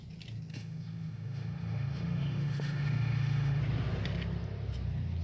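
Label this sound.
hammer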